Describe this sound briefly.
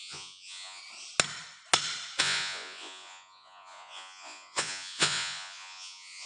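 Sharp metallic knocks, about seven in groups of two and three with a short ring after each, as a screwdriver is worked into the leather cup of a hand-pump plunger. Faint scraping and handling in between.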